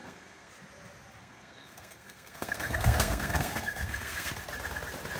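White domestic pigeon flapping its wings as it takes off from the cat's back, starting about two and a half seconds in with a burst of low wingbeats, then lighter flutters.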